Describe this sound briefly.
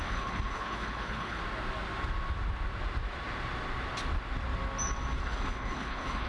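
Bulleid Battle of Britain class steam locomotive 34067 Tangmere pulling away with its train.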